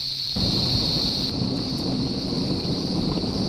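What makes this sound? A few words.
insects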